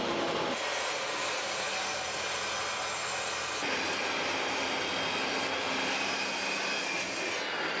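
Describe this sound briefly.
Carbide-tipped circular saw blades cutting hardwood.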